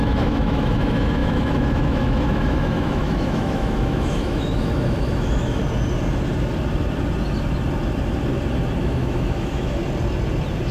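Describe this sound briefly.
Airbus A320neo jet airliner climbing away after takeoff, its Pratt & Whitney PW1100G geared turbofans giving a steady roar that fades steadily as the aircraft recedes.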